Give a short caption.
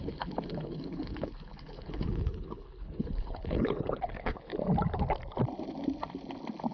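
Muffled underwater gurgling and sloshing of sea water, heard through an action camera submerged while snorkelling.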